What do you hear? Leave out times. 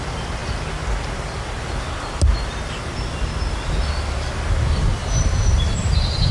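Outdoor ambience from an early-1990s camcorder microphone.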